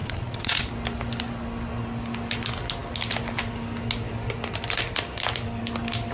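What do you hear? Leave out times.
Metallised plastic wrapper of a Bauducco Recheadinho biscuit pack crinkling as it is handled, twisted and torn open.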